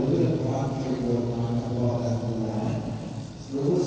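Indistinct voices talking over a steady low hum, with no clear words, dropping briefly near the end.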